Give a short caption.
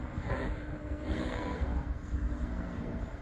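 Radio-controlled helicopter flying high overhead.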